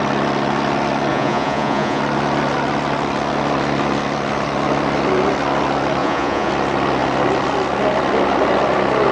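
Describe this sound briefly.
Farm stock pulling tractor's engine running under heavy load as it drags a weight-transfer sled, a steady drone.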